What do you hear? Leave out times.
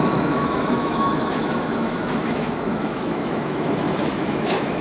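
St. Gallen electric trolleybuses passing close: a steady electric drive whine with thin high tones over tyre and road noise.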